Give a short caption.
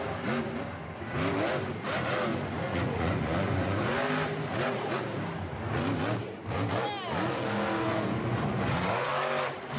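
El Toro Loco monster truck's supercharged V8 revving hard over and over, its pitch climbing and dropping many times as the truck drives and turns on the dirt.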